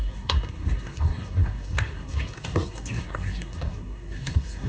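Silicone spatula stirring thick cream and melting Nutella in a small metal saucepan: faint, irregular wet clicks and scrapes.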